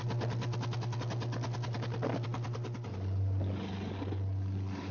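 Motorboat engine running at speed with a fast, even pulsing hum over the rush of the wake; about three seconds in, the engine note drops lower.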